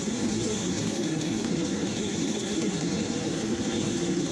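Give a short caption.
Horizontal metal-cutting band saw starting up and running steadily, cutting through steel stock.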